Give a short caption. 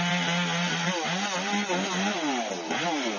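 Chainsaw cutting wood, its engine revving up and down over and over as the chain bites and eases off.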